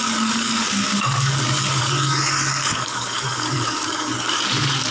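Chicken masala in a pan sizzling with a steady hiss just after water has been poured in, with a low hum underneath and a single click about a second in.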